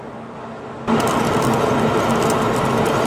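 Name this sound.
lathe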